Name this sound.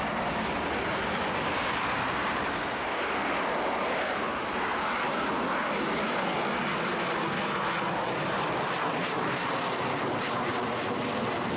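jet engine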